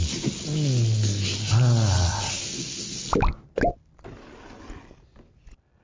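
A man's voice making wordless, wavering sounds over a steady hiss, followed about three and a half seconds in by two sharp pops half a second apart, then near silence.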